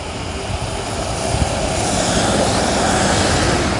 Soundscapes > Urban
Bus moving at 50 kmph
Bus moving at 50 kilometers per hour: Rusty sound of gravel on the road, revving engine, street background sound. Recorded with Samsung galaxy A33 voice recorder. The sound is not processed. Recorded on clear afternoon winter in the Tampere, Finland.
Bus, Drive, Public, Street